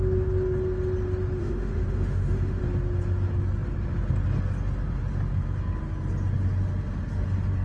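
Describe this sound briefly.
Sengkang LRT's rubber-tyred automated train running, heard from inside the car: a steady low rumble.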